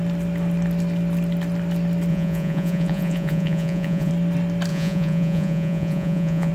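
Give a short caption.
Dog licking and chewing soft durian flesh from a hand, faint wet smacks and clicks, over a steady low hum.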